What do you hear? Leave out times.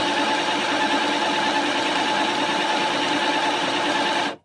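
Small electric sewing machine stitching a seam in runs.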